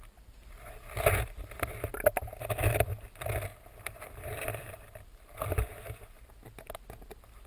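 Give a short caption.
Underwater sound through a camera's waterproof housing.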